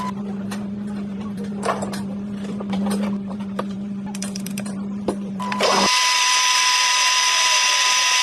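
Metal lathe running with a steady motor hum. About two-thirds of the way in it turns suddenly louder, with a high-pitched whine and hiss as a drill bit held in the tailstock chuck cuts into the spinning metal bar. Near the end it drops back to a lower hum.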